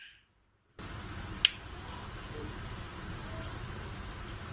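A brief high chirping call at the start, then a steady low room hum with a single sharp click about one and a half seconds in: a knife cutting through soft pudding and tapping the wooden cutting board, with a few fainter ticks after it.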